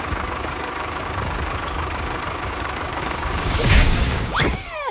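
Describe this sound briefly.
Diesel tractor engine running steadily.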